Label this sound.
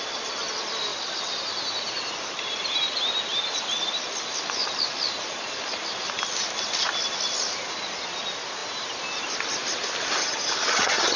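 chirping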